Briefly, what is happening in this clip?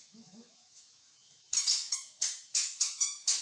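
Toddler's squeaky shoes squeaking with her steps.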